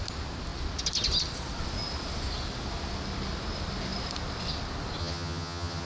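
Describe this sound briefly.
Eurasian tree sparrows chirping in short high notes.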